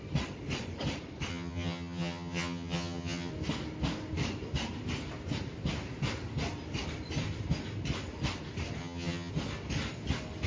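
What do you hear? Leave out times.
Freight train of open wagons rolling past close by, its wheels clattering on the rails in a steady rhythmic clickety-clack under a continuous rumble and hiss.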